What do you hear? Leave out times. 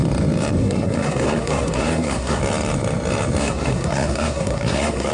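Gasoline engine of a 60cc DLE two-stroke on an RC aerobatic airplane, running continuously, its pitch rising and falling with the throttle.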